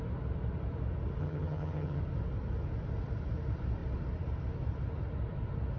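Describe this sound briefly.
Steady low machinery rumble with a constant hum from the moored cruise ship Asuka II, whose funnel is exhausting while it runs at the berth.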